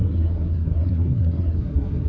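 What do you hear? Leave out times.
Steady low rumble of a car driving, heard from inside its cabin, on a road awash with floodwater and rain.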